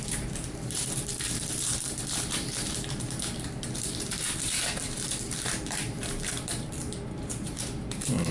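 Foil wrapper of a 1998 Score football card pack crinkling and tearing as it is worked open by hand, a dense run of irregular crackles.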